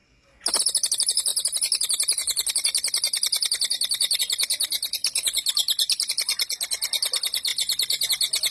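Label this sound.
songbird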